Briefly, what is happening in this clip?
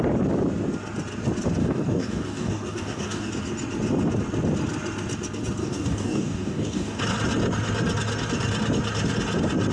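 Heavy diesel engine of a tracked drainage pipe-laying machine running steadily under load.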